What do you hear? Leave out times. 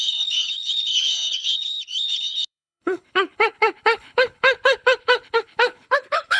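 A flock of seabirds calling over one another, high and shrill, with a couple of brief lulls.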